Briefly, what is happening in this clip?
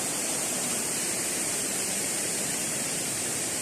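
Steady rush of water tumbling over rocks in a stream of rapids below a waterfall, even and unbroken.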